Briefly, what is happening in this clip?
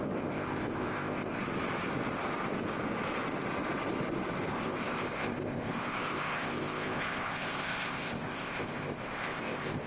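Diesel engine of a Ford tractor running steadily under heavy load, pulling an eight-furrow semi-mounted Dowdeswell plough through the soil.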